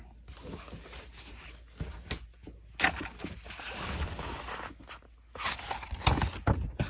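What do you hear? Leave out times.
A book being handled and its paper pages turned: irregular rustling and scraping.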